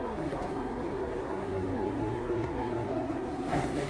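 JR East 115 series electric train standing at a platform, its equipment giving a steady hum, with a short clatter a little before the end.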